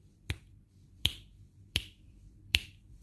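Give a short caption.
Fingers snapping to call a cat.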